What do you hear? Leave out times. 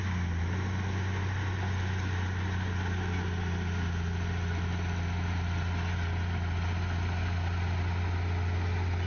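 Small crawler bulldozer's diesel engine running steadily at one constant pitch.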